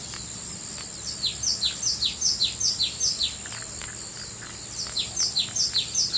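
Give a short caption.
A songbird singing the same phrase over and over.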